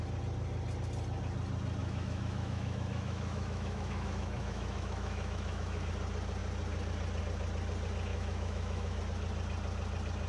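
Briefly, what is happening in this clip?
A boat engine idling with a steady, even low hum.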